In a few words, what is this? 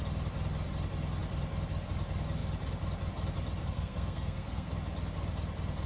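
car engine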